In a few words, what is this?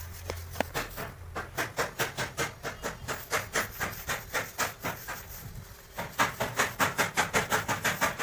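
paintbrush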